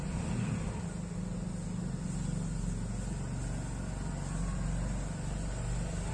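A motor vehicle engine running steadily with a low rumble, swelling slightly near the end, under a steady high-pitched hiss.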